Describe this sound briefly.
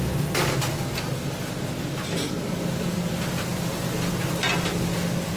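Restaurant kitchen at work: a steady low hum of ventilation, with scattered clanks and clinks of metal utensils and pans.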